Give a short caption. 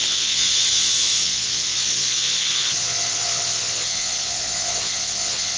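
Metal lathe boring an alloy-steel bushing with a solid carbide boring bar.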